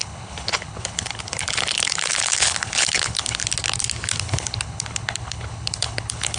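Clear plastic bag crinkling as a squishy toy sealed inside it is handled: irregular crackles, densest about one and a half to three seconds in, then sparser.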